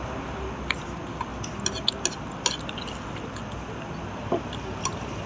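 Chopsticks clicking and tapping against a bowl and each other while noodles are eaten: a handful of light, sharp clicks, bunched together between a half and two and a half seconds in and a couple more later, over steady background noise.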